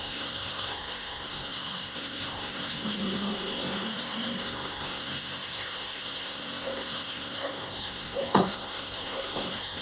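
Steady hiss of steam, as from a pressure cooker of beans on the stove, with one sharp tap near the end.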